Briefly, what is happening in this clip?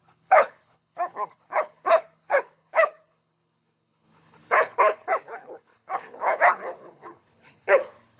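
German shepherds barking in play, in short sharp barks.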